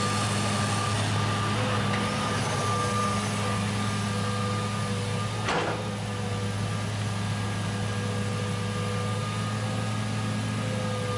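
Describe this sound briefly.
John Deere 200 excavator's diesel engine running steadily while it digs and swings.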